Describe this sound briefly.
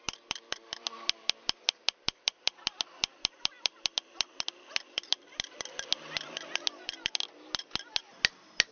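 Hammer blows on leaf-spring steel at an anvil.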